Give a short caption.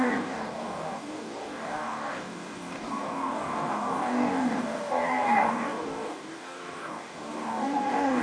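A herd of recently calved Nelore cows mooing, many calls overlapping one after another.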